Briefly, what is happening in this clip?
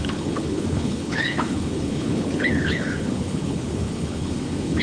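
Squirrels giving alarm calls.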